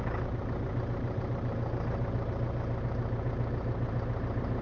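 New Holland tractor's diesel engine running steadily at a constant speed.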